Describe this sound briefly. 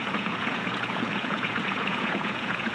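Pool fountain jets arcing and splashing steadily back into the water, a continuous even sound of falling water.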